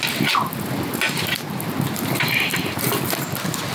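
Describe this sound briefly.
Long metal tongs clinking and scraping against a thin aluminium tray and the burning sticks as a small wood fire is rearranged, with irregular sharp clicks and crackling from the fire.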